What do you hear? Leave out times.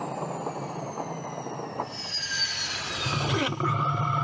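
F-15E Strike Eagle's twin jet engines whining, the high whine falling slowly in pitch as the jet is slowed by a runway arresting cable.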